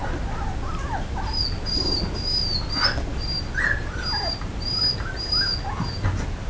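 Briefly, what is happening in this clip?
Three-week-old Pumi puppies squeaking and whining as they wrestle.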